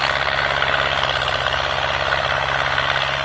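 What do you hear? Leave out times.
Zetor tractor's diesel engine running steadily while pulling a plough.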